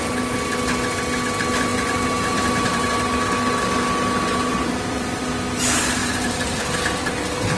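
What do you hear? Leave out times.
Hydraulic horizontal baler running: its pump motor gives a steady hum with a whine.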